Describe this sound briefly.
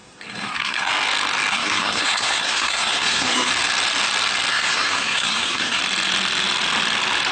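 Model streetcar running on its layout: small electric motor and gearing whirring with a steady high hiss and scattered clicks.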